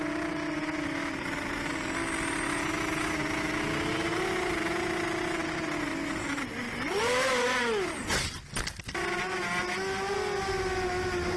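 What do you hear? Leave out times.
Mini FPV quadcopter's four brushless motors (Lumenier FX-2206 2000kv) spinning Gemfan 5x3 propellers, a steady buzzing whine heard close up from the onboard camera, its pitch shifting with the throttle.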